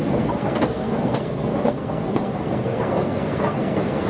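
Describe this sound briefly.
1996 KONE inclined elevator car running along its inclined track.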